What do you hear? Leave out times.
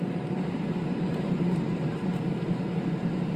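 Steady cabin roar of a Boeing 777-300ER on approach with flaps extended: airflow and GE90 engine noise heard from inside the cabin, a low even rumble with a faint steady hum over it.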